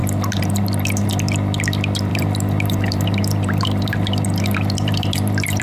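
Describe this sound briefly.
Aquarium air bubbler sending up a stream of small popping bubbles over the steady low hum of a fish tank filter vibrating.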